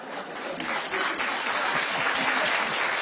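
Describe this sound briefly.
Studio audience laughing and applauding.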